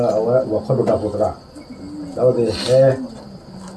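A person speaking in short phrases, with a pause in the middle, over a steady high-pitched trill of insects.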